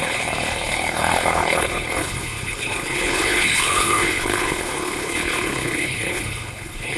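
KTM Duke 390's single-cylinder engine revving up and down as the bike is ridden around a tight track, its pitch rising and falling every second or so, over steady wind noise.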